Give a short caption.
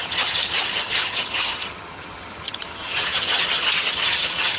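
Fishing reel being cranked in three spells: the gears give a fast clicking whir as a hooked catfish is reeled in, with short pauses between turns.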